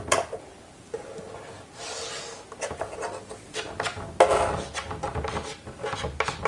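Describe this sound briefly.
Chalk scratching on a chalkboard as straight lines and arrows are drawn along a wooden ruler: many short scratches and taps.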